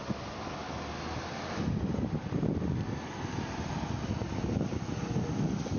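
City transit bus driving past close by: engine and tyre noise, with wind buffeting the microphone.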